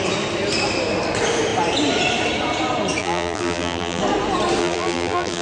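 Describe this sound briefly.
Sharp, irregular smacks of badminton rackets hitting shuttlecocks, echoing in a large sports hall, over a steady background of players' chatter.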